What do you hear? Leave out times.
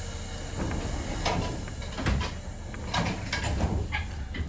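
A Kotoden electric train standing at a platform, heard from the cab: a steady low hum with a series of knocks and clunks.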